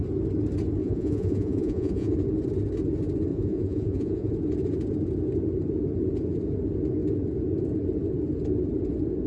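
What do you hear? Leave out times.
Loud, steady rumble heard inside an airliner's cabin as it rolls along the runway on its main landing gear.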